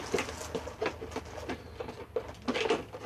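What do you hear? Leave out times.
Cardboard box and plastic packaging crackling and clicking as a boxed figurine is worked out of its box by hand.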